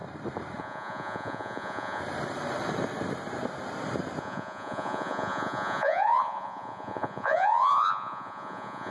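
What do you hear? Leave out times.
Beverly Hills fire engine pulling out. First its engine is running.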